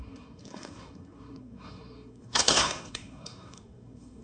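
Plastic crisp packet being handled: faint rustling, then one short, loud crinkle about two and a half seconds in, over a faint steady hum.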